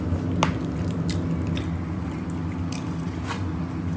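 Close-up eating sounds: wet chewing and squishing of spaghetti, with a few sharp clicks of forks on a plastic bowl and plate, over a steady low hum.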